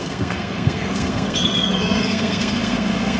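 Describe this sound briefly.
KTM motorcycle engine running steadily while riding, with road noise.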